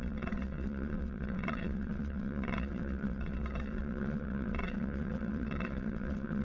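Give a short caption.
Steady rumble of a bicycle rolling on asphalt, picked up by a camera mounted on the bike: tyre and road noise with wind on the microphone, and frequent small rattles and clicks from bumps.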